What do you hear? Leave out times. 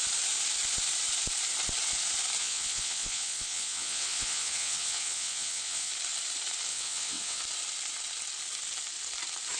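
Coconut bits and whole shallots sizzling in hot coconut oil in a stainless-steel kadai, with a steel spoon scraping and clicking against the pan as they are stirred. The sizzle starts loud at once and eases a little as it goes on.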